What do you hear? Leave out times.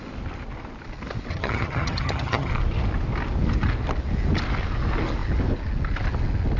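Downhill mountain bike ridden fast on a dirt trail.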